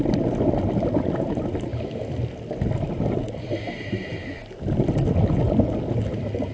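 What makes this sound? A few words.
scuba bubbles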